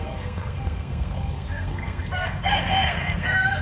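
A rooster crowing once, starting about two and a half seconds in and lasting about a second and a half.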